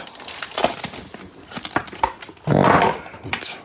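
A foil trading-card pack being torn open and crinkled by hand, with scattered small crackles and rustles. A short murmur from a voice comes about three seconds in.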